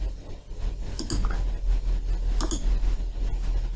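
Computer mouse clicks: two sharp ones about a second and a half apart, with a few fainter ticks, over a faint steady low electrical hum.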